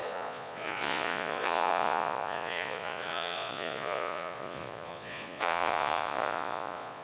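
Hard cricket ball impacts in an indoor net hall: three sharp cracks, about one and a half seconds in, about five and a half seconds in and just before the end, each with a long echoing decay.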